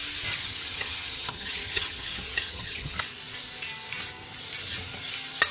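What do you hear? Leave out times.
White beech mushrooms sizzling in hot oil in a stainless steel wok while being stir-fried.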